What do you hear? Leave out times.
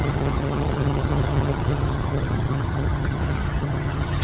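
Mallard splashing and flapping as it bathes in shallow water.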